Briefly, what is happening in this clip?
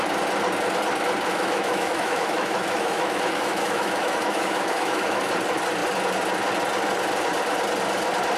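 1K62 screw-cutting lathe running at a steady, even level, its spindle and gearbox turning while the cutter works a bar of hex stock.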